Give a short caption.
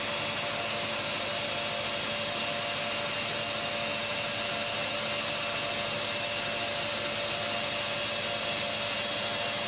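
WEINIG Profimat 22N four-sided planer-moulder running steadily, a constant machine noise with a few held tones over an even hiss.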